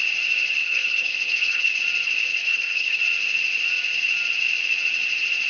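Steady high-pitched insect chorus, a continuous shrill trill, with faint short chirping calls repeating about every half second beneath it.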